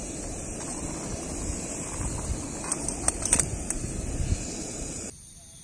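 A camping gas stove burning under a kettle of water: a steady rushing noise, with a few light clicks at the kettle lid about three seconds in. The noise cuts off abruptly about five seconds in, leaving a quieter outdoor background.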